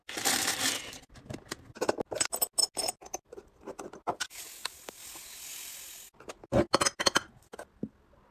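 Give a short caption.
Close-up kitchen restocking sounds.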